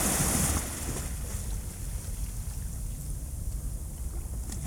Close-up recording of waves at high tide late at night.
9 August, 23:06